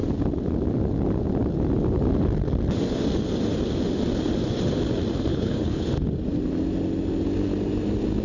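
Honda V-twin adventure motorcycle riding on gravel: engine running under dense wind and tyre noise on the microphone. The sound changes abruptly twice as one riding clip cuts to the next, with a hiss in the middle stretch and a steady engine note rising slightly near the end.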